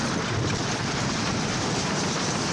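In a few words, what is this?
roller coaster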